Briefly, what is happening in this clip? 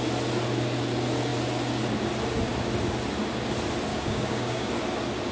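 Large-format flex banner printer running mid-print: a steady whirring hum of its motors and row of fans.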